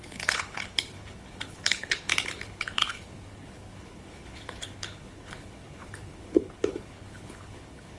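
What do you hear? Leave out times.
Close-miked chewing and biting of spicy beef bone marrow: irregular wet mouth clicks and smacks, with quieter stretches between them.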